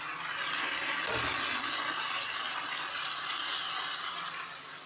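Chicken mince sizzling steadily in a nonstick frying pan, with a light knock about a second in and another near the end.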